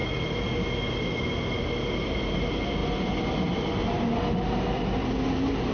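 Metro train pulling out of a station platform: a steady high electric whine, then the motor whine rises in pitch as the train gathers speed, about four seconds in.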